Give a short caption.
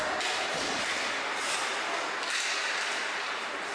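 Ice hockey game in an indoor rink: continuous rushing noise of skates cutting the ice and echoing arena sound.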